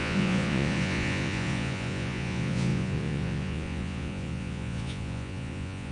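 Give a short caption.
A steady low mechanical hum with a few held tones, slowly fading.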